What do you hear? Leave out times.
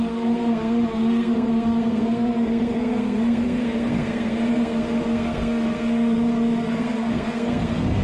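A camera drone's electric motors and propellers hum steadily in flight.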